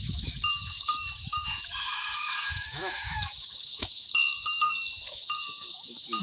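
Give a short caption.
Cattle in a corral.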